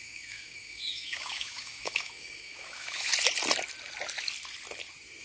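Footsteps squelching and sloshing through shallow water and waterlogged grass, starting about one and a half seconds in and loudest around three and a half seconds in. Under them, a steady high insect trill.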